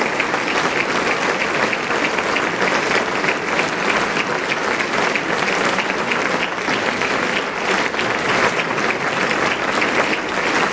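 Audience applauding: a dense, steady wash of many people clapping.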